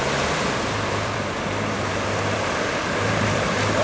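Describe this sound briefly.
Land Rover Discovery wading through a shallow river: water splashing and rushing off its bow wave over a steady low engine drone, growing louder as it comes closer.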